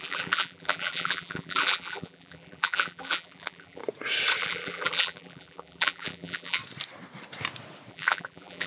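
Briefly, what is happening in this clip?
Long metal tongs clinking and scraping against a thin aluminium tray and the burning sticks as a small wood fire is rearranged, with irregular sharp clicks and crackling from the fire.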